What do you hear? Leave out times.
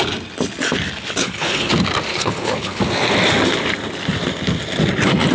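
A canoe hull knocking and scraping on the ground as it is set down at the shore and slid toward the water.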